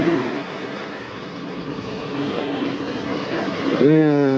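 Waves breaking and washing up a sandy beach, a steady hiss of surf. About four seconds in, a man's voice holds a long, drawn-out vowel over it.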